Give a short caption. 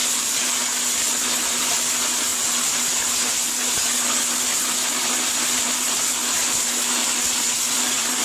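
Orpat 1600-watt countertop blender running continuously at full speed in its stainless-steel jar, grinding hard dried turmeric roots into powder. It gives a steady motor hum with a high whine over a rushing grinding noise.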